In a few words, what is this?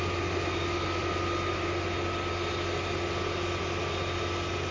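fire truck engine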